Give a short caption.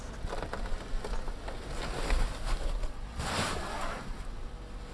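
Front-wheel-drive sedan's engine revving as its front tyres spin and churn in packed snow and slush, trying to pull out of a snowbank. The noise comes in several louder surges.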